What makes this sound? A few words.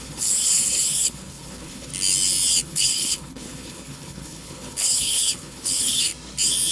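sanding disc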